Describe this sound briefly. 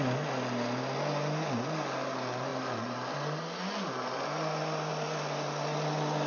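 Creatulize X1 bed vacuum running in manual mode as it is pushed by hand across a pillow: a steady motor hum over the rush of suction.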